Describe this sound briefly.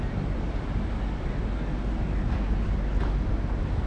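City street traffic noise with a steady low rumble from riding along the road on a scooter, slowly growing louder.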